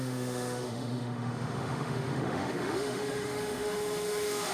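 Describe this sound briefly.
A procession of motorcycles riding past one after another, engines running steadily, with notes that rise and fall as the bikes go by.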